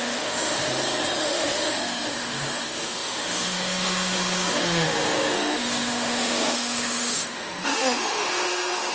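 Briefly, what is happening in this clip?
Table saw running and cutting a groove along a pine board, the motor's pitch sagging repeatedly as the blade bites into the wood and recovering as the load eases.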